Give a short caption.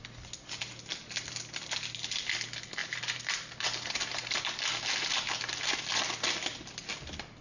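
A foil trading-card pack wrapper being torn open and crinkled in the hands.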